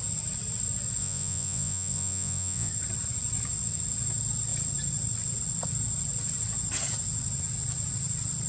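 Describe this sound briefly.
Insects in the trees keeping up a steady, high-pitched buzzing drone, over a low steady rumble.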